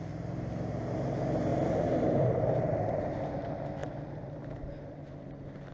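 Pickup truck driving past on a paved road: engine hum and tyre noise grow louder to a peak about two and a half seconds in, then fade as it moves away.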